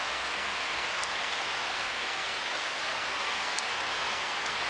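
Steady hiss of a quiet night-time outdoor scene, with a few faint ticks and no train yet audible.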